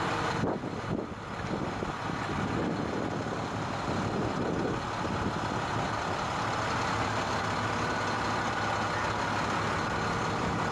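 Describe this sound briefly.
International DT466 inline-six diesel engine idling steadily.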